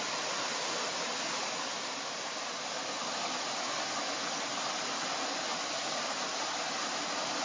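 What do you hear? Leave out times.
Tall waterfall pouring down a steep rock face: a steady, loud rush of falling water.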